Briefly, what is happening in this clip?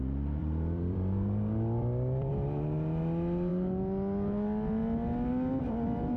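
Sport motorcycle engine pulling hard from low revs.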